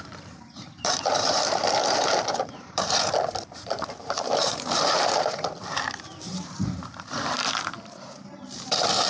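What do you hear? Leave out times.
Plastic toy loader scooping and scraping through dry fish feed pellets on concrete, the pellets rattling as they are pushed and poured.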